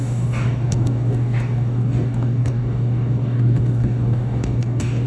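A steady low hum with a few light clicks and knocks, one sharp click near the end.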